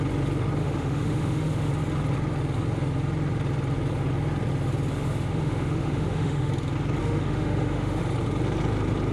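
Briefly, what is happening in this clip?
Trailmaster Hurricane 200X mini bike's single-cylinder four-stroke engine running at a steady, even speed.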